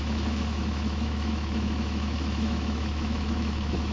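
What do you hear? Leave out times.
Farm tractor engines running steadily around the silage pile, with an old Farmall tractor running the conveyor that carries chopped corn silage up onto the pile.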